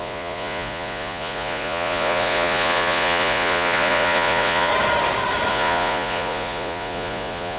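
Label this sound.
crowd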